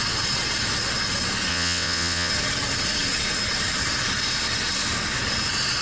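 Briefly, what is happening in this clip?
Twin turboprop engines of a DHC-6 Twin Otter running on the ground.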